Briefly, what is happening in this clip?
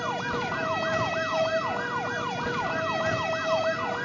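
Fire truck sirens sounding together and without pause: a two-tone siren switching back and forth between a high note and a low note.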